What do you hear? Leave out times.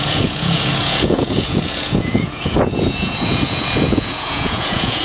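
Electric fillet knife running, its motor-driven blades buzzing as they saw through the flesh of a large black grouper, with a thin high whine that comes and goes.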